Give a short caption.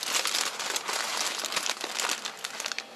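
A paper bread bag crinkling and rustling as a bread roll is picked up with metal tongs and put into it.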